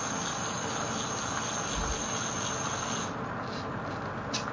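High, thin, steady whine of a brushless outrunner motor (Injora Fat Viper) driving an Axial SCX24 micro crawler at low throttle. It stops about two and a half seconds in, and a couple of faint clicks follow.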